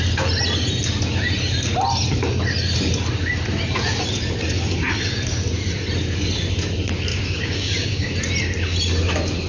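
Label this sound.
bird wings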